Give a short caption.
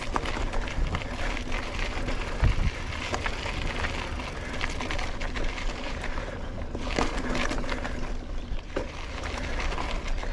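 Mountain bike rolling along a dirt and gravel single-track: tyre noise on the trail with frequent small clicks and rattles from the bike over bumps, over a low rumble.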